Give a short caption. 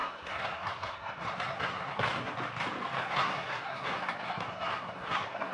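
Rubber-band-powered plastic LENA toy tractor rolling across a wooden parquet floor, its plastic wheels and body giving a continuous clattering rattle.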